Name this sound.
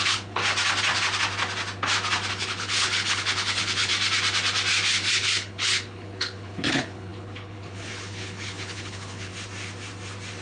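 scrubbing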